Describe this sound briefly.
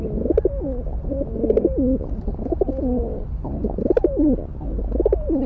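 Rock pigeon cooing close by.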